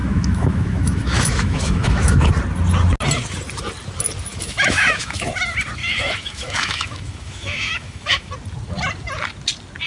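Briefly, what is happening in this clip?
Boxer dog whining in several runs of high-pitched, wavering cries.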